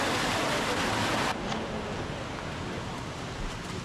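Steady rush of running water. About one and a half seconds in, it cuts abruptly to a quieter, duller rush.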